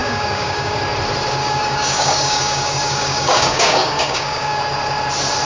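DAF SB200 Wright Commander single-deck bus running with a steady whine over its engine hum. A hiss of air starts about two seconds in, then two sharp clunks and a few lighter rattles come about three and a half seconds in, and a second air hiss follows near the end.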